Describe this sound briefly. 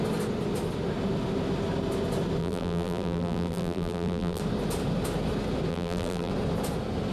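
Cabin sound of a 1994 TMC RTS transit bus under way: its Detroit Diesel Series 50 four-cylinder turbodiesel drones steadily, the pitch drifting a little, with frequent clicks and rattles from the body and fittings.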